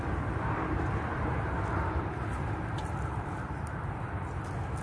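Steady low rumbling outdoor background noise, with a few faint ticks.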